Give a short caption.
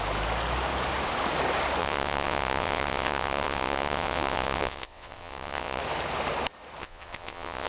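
River water rushing over stones: a loud, steady rush of flowing water that breaks off briefly a few times.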